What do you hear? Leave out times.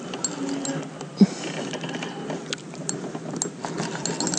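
Fishing reel clicking and working as a large hooked carp is played on the line, with scattered irregular clicks.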